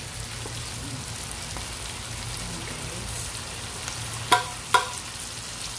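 Chicken breasts and mushrooms sizzling steadily as they fry in a pan. Near the end, two sharp knocks about half a second apart.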